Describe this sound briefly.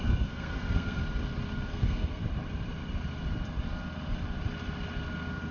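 Grimme Varitron 220 self-propelled potato harvester running as it moves across the field.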